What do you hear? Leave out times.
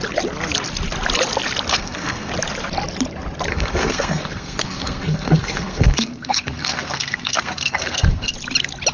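Kayak paddle strokes: the blades dip and splash, and water trickles and drips off them. Occasional sharp knocks stand out from the splashing.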